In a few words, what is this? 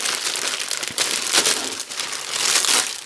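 plastic bag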